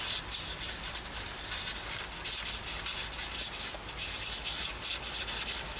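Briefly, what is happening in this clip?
A brush-tip watercolour marker rubbing and scratching over sketchbook paper in many short, repeated strokes, a faint scratchy hiss.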